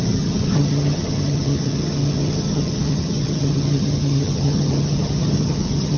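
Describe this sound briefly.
Steady low rumble of an NS ICMm 'Koploper' electric multiple unit running on the rails, heard from inside the train at the door.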